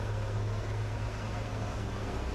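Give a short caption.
Steady low mechanical hum of the glass-bottom boat's engine, heard from inside the hull.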